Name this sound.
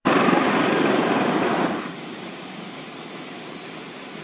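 ambient noise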